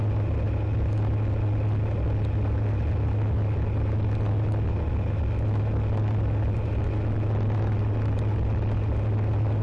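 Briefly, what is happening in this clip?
Aeroprakt A22LS Foxbat's Rotax 912 ULS flat-four engine and propeller running at take-off and climb power, heard from inside the cockpit as a loud, steady low drone.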